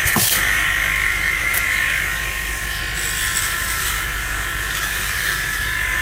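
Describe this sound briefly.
Small cordless pet hair clipper running with a faint, steady buzz as it shaves a Shih Tzu's belly fur.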